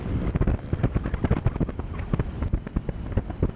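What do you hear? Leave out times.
Wind buffeting the microphone of an action camera mounted outside a moving vehicle, a dense, continuous crackling rumble, with the vehicle's running noise underneath.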